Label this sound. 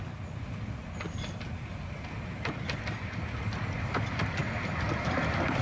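steam train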